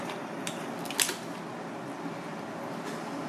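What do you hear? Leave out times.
A knife cutting into a razorfish at the gills, with three sharp clicks or snaps.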